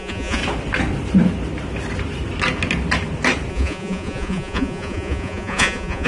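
Plastic Lego bricks clicking and clattering as they are handled and pressed together on a tabletop: a scattering of small irregular clicks over a steady low rumble.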